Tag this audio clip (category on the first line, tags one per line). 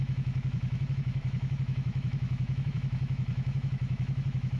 Sound effects > Other mechanisms, engines, machines
Motorcycle
Supersport